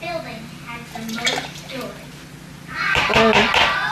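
Children's voices in the background, faint at first and louder near the end, where about four sharp clicks or taps come in quick succession.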